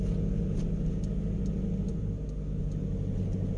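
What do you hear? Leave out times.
Motor vehicle's engine and road noise heard from inside the cab while driving: a steady low drone whose pitch shifts a few times.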